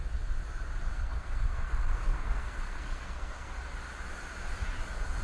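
Steady vehicle road noise with heavy low wind rumble on the microphone, from driving with the microphone exposed.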